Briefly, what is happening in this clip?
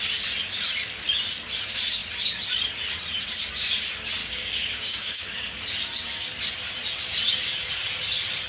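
Budgerigars chattering and chirping continuously.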